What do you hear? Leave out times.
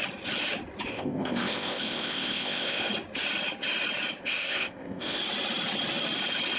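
Turning tool cutting into a spinning wood blank of glued-up firewood sticks on a lathe: a steady rasping hiss of shavings peeling off, broken by many brief gaps where the cut lets up.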